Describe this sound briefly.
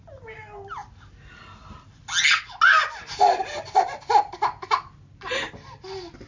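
A baby laughs in short, repeated bursts. There are two bouts with a brief lull between them.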